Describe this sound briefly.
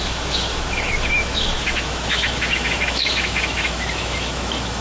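Small birds chirping and trilling in short, repeated calls over quiet room ambience.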